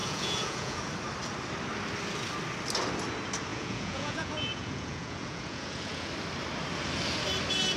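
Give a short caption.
Steady outdoor street traffic noise with vehicles running by.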